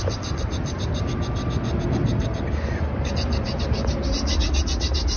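Coin-operated kiddie ride running: a low rumble with a rapid, even pulsing hiss, several pulses a second, that breaks off briefly about two and a half seconds in and starts again.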